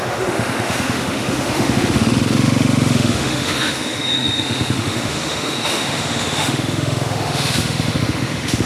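An engine running steadily, a little louder about two to three seconds in. A thin, steady high tone joins about three and a half seconds in, with a few faint clicks.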